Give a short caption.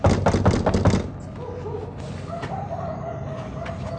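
A rooster crowing, several drawn-out calls one after another.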